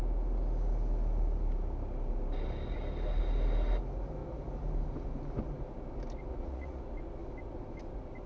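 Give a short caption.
Car cabin sound while driving on a wet road: a steady low engine and tyre rumble that swells as the car moves off and picks up speed.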